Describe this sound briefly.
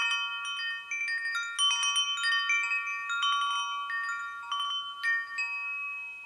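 Wind chimes ringing: a handful of bright fixed notes struck at random in dense clusters.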